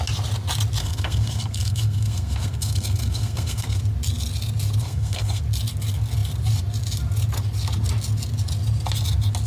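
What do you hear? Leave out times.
Small scissors snipping through printer paper in many short cuts, with paper rustling as the sheet is handled and turned. A steady low hum runs underneath.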